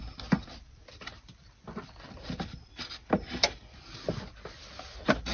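Hard plastic air box and rubber intake duct of a 2008 Ford Focus being handled and pushed into place by hand: scattered light knocks and clicks with plastic rubbing, the sharpest knock about half a second in.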